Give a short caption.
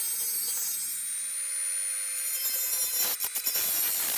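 Handheld Dremel rotary tool with a small abrasive cut-off disc grinding through the thin steel case of a mortise lock: a steady high motor whine over a harsh grinding hiss. The pitch sags as the disc bites into the metal and climbs back as it eases off.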